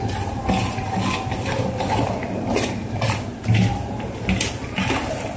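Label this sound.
whisk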